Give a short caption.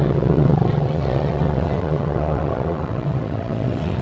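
Motorcycle running along the road.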